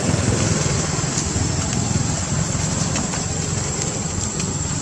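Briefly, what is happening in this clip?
A motor vehicle engine running and slowly fading away, over a steady high-pitched whine.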